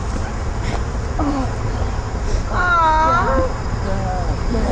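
A person's voice making a short, wavering drawn-out vocal sound about two and a half seconds in, with a few fainter voice fragments around it, over a steady outdoor background with a faint high hum.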